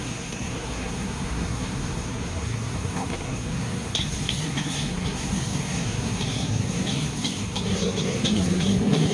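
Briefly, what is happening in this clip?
Stir-frying in a large iron wok over a gas burner: a steady low burner roar, with bursts of clicks from a metal spatula against the wok.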